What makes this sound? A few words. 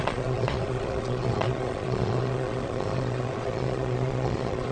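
cat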